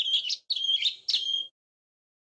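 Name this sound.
flycatcher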